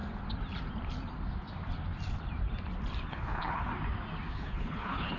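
Wind buffeting the microphone and water lapping against the hull of a fishing boat, with scattered small clicks and knocks. A brief soft splash-like hiss comes about three and a half seconds in, and a fainter one a second later.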